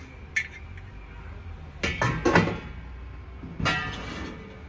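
Brass kitchen vessels clinking and knocking against each other as they are handled and set down. A light clink about half a second in, a cluster of metal knocks around two seconds in, and another clink with a short ring near four seconds.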